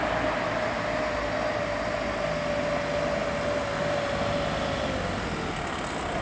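A car driving up the street toward the microphone and passing close by: steady tyre and engine noise, with the engine note dropping in pitch about five seconds in as the car goes past.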